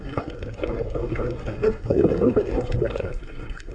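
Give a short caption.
Sea water gurgling and sloshing close to the microphone.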